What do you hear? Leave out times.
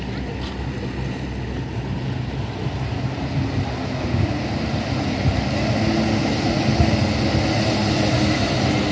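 Boat engines on the water: an excursion boat's engine running as it moves past.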